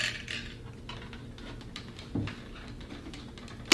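Pliers cutting and working a metal wire rod: scattered small clicks, a sharper click about two and a half seconds in, and a burst of metallic clinking near the end.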